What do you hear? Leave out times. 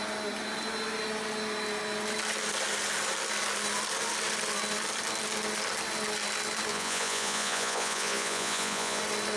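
Bissell PowerForce upright vacuum running with a steady motor hum over carpet.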